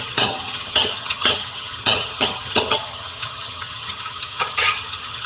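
Minced garlic sizzling in hot oil in a metal wok, with a spatula scraping and knocking against the wok every second or so as it is stirred. The garlic is at the sautéing stage, cooked until it has changed colour and turned fragrant.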